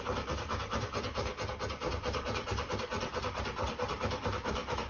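Rottweiler puppy panting quickly and evenly, faint.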